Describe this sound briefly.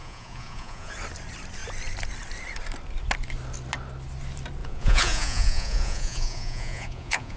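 Wind rumbling on the microphone over a breezy lake.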